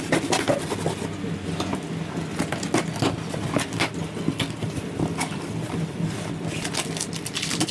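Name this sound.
cardboard box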